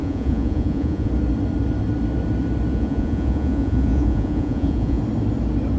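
Steady cabin noise of a Boeing 737-900 airliner in flight, its engine and air noise sitting low and even. A faint thin whine comes in about a second in and fades out around five seconds.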